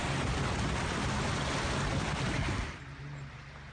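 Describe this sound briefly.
Creek water rushing and splashing against the side of a vehicle fording a rocky creek, with a low rumble and wind buffeting the microphone.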